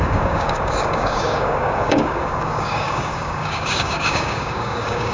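A single sharp knock about two seconds in, over a steady low rumble, with a few faint clicks later on.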